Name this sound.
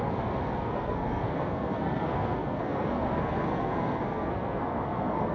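wind noise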